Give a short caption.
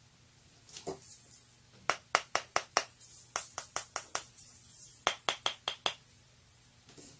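Fingernails tapping and picking at a red tin ball container, in quick runs of sharp clicks with short pauses between them. There are occasional softer crinkly stretches of plastic wrap being handled.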